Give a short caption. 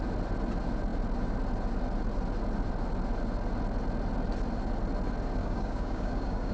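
Steady engine and road rumble of a car driving.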